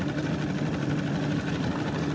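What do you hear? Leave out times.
Mariner Magnum II two-stroke outboard motor running steadily at low speed, pushing the boat along, with water churning at the transom. Its pitch and level hold even throughout.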